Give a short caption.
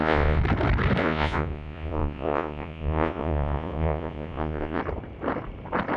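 Wind buffeting a phone's microphone.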